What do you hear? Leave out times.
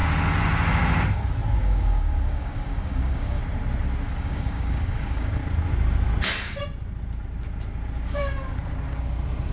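1990 Blue Bird school bus engine running with a steady low rumble.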